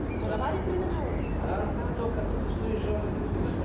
Železniška postaja, Nova Gorica, Slovenija - Prihod vlaka
Train arriving but non-abiding.
Recorded with Zoom H5 + AKG C568 B